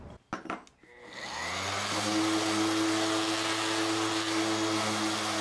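A couple of sharp knocks, then a bench grinder switched on: its motor spins up over about a second and settles into a steady running hum.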